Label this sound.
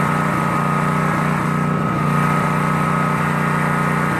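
lawn mower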